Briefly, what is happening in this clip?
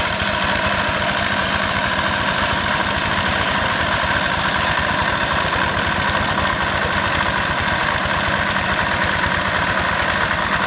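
Single-cylinder Yanmar diesel engine of a Quick G1000 two-wheel hand tractor running steadily under load as it ploughs through wet paddy mud, with an even diesel knock.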